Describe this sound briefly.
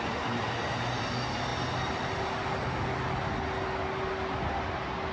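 Amtrak Pacific Surfliner bilevel passenger cars rolling past on the rails: a steady low rumble with a continuous hum underneath.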